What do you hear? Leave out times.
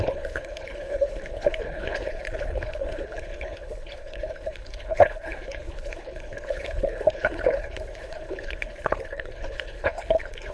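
Muffled underwater sound picked up through an action camera's waterproof housing: a steady swishing of water with scattered faint clicks.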